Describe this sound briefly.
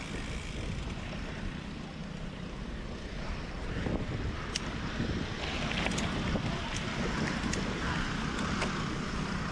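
Rumble of a cyclocross bike's tyres on a dirt course, with wind rushing over the microphone and scattered clicks and rattles from the bike over bumps.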